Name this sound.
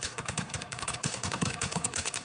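typewriter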